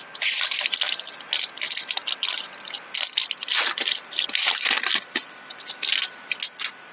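Plastic and foil trading-card packaging crinkling and crackling as hockey cards are handled, in irregular bursts that stop about a second before the end.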